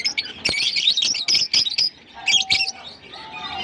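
A flock of lovebirds chattering: many rapid, overlapping high-pitched chirps and squawks. They are thickest in the first two seconds, with a short lull and then sparser calls toward the end.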